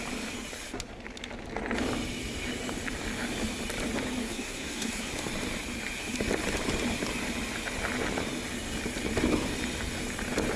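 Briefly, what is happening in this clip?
Ibis Ripley 29er mountain bike on a trail ride: a steady rush of tyre and wind noise with frequent short knocks and rattles from the bike over rough ground, and a thin high tone running through it.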